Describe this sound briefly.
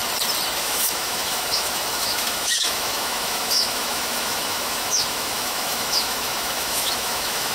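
House sparrows chirping at a seed feeder: scattered short, high, downward-sliding chirps, a couple of them louder, over a steady outdoor hiss.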